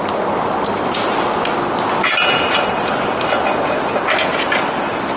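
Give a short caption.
Scattered metallic clicks and clinks of hand tools and bolts as a clutch pressure plate and disc are fitted to an engine's flywheel. The clicks come in small clusters.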